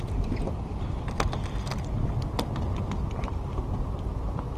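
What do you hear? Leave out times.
Steady low rumble of wind on the microphone, with a few sharp clicks and knocks scattered through.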